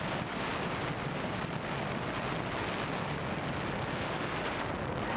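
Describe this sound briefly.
Steady rushing wind and propeller noise picked up by the camera on board a Skywalker V2 FPV plane in flight.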